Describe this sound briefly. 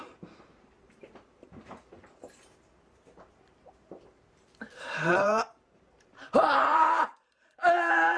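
A woman wailing in pain with her mouth burning from a habanero pepper.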